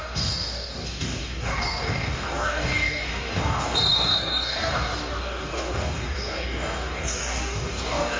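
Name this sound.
basketball game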